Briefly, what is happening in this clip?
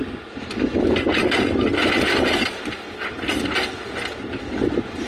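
Volvo excavator digging: the engine runs under load, with irregular clanks and scrapes as the bucket works into rocky soil.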